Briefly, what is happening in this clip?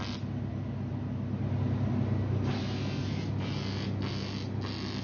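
TIG welding arc buzzing steadily as a crack in an alloy car wheel rim is welded, with a couple of short breaks where the hiss drops out.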